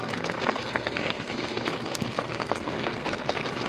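Udon noodles simmering in a black pepper and coconut aminos sauce: steady bubbling with many small pops.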